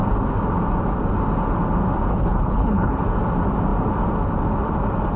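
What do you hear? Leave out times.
Steady low road and engine rumble of a smart fortwo on the move, heard from inside the cabin.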